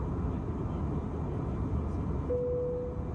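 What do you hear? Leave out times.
Steady roar of an Airbus A319 passenger cabin in flight, engine and airflow noise.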